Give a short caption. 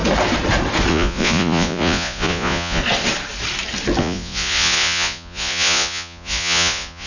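Cardboard packaging being handled and opened, with scattered clicks and rustles.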